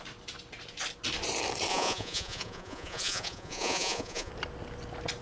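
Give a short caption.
A person eating green-laver (parae) noodle soup.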